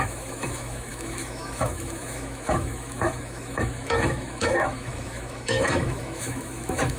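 Wooden spatula stirring and tossing chopped roti pieces in a nonstick frying pan: irregular scrapes and knocks against the pan, roughly one or two a second, over a faint sizzle of frying.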